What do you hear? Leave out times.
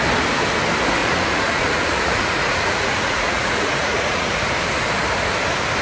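Steady, unbroken rush of a waterfall's falling water.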